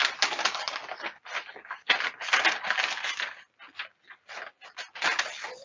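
Paper rustling and crinkling in loud, irregular bursts: bid documents being unfolded and handled.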